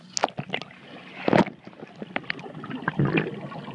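Water and bubbles heard underwater through a camera submerged in a swimming pool: a run of muffled knocks and rushes of bubbles as swimmers move, the loudest rush about one and a half seconds in.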